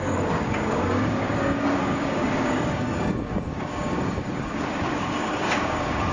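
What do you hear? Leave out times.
Horizontal cardboard baling press running: a steady mechanical noise with faint whining tones.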